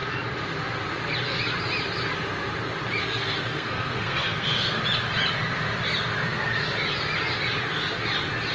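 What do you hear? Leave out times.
Outdoor bird calls: many short, high chirps and calls in scattered clusters, over a steady low background hum.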